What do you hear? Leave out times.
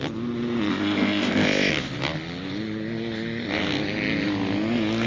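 Motocross bike engines revving up and down around a dirt track, their pitch rising and falling as the riders throttle on and off over the jumps.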